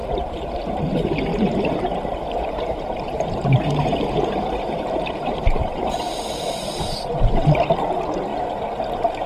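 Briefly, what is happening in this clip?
Scuba diver breathing through a regulator underwater.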